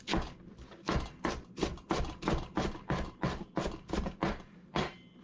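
Chef's knife chopping iceberg lettuce on a plastic cutting board: a steady run of sharp knocks, about three strokes a second, stopping shortly before the end.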